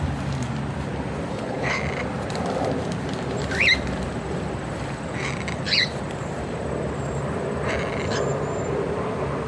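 Pet parrots calling: a handful of short chirps a couple of seconds apart over steady background noise. The two loudest, about three and a half and five and a half seconds in, sweep up in pitch.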